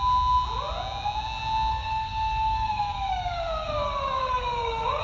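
Emergency vehicle siren: a steady two-tone hi-lo note at the start gives way, about a second in, to a wailing siren that rises, holds, slowly falls and starts rising again near the end.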